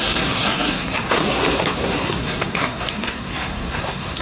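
Close-miked chewing of a mouthful of soft sub sandwich with the lips closed: quiet, wet mouth clicks and smacks scattered throughout.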